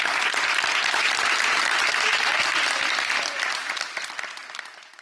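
Studio audience applauding: a dense, even patter of many hands clapping that dies away over the last second or two.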